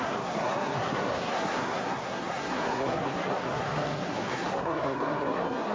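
Sea water washing against the boat and wind buffeting the microphone, over the low steady hum of the boat's engine running.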